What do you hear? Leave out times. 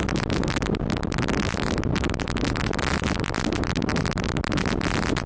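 Stock-class off-road race vehicle driving fast over a rough desert dirt track, heard from inside the cab. The engine, tyres and rattling body run together as one loud, steady noise, broken by constant short knocks and jolts.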